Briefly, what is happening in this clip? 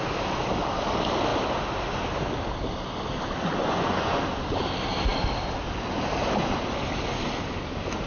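Wind rushing over the microphone with the wash of sea water and waves, steady throughout.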